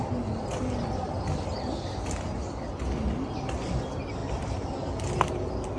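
Outdoor woodland ambience: faint bird calls, including a few short low coos and high chirps, over a soft steady rumble, with light irregular taps of footsteps on a plank footbridge deck. A sharper single tap stands out about five seconds in.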